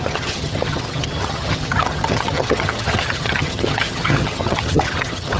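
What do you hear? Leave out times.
Footsteps and scuffs on dry grass and loose rock, an irregular run of small knocks.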